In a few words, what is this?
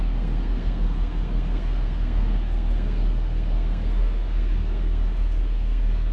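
street ambience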